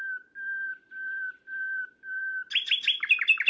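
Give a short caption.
Nightingale singing: a series of about nine drawn-out whistled notes on one pitch, growing louder note by note.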